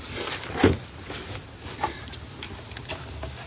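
Wood fire crackling in a fire bowl, with scattered small pops and clicks and one soft thump about half a second in.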